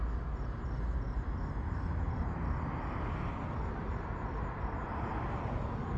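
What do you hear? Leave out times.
Small 3.5-inch ducted FPV cinewhoop drone (GEPRC Cinelog 35) heard from the pilot's position.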